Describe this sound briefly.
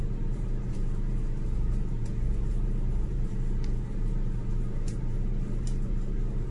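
A steady low hum made of several evenly spaced tones, from a running fan or electrical appliance. Over it are faint, scattered soft crackles of fingers twisting a section of coarse natural hair.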